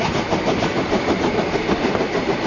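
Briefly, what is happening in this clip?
H0-scale model trains running on the layout's track: a steady, fine rattling clatter of small wheels on model rails.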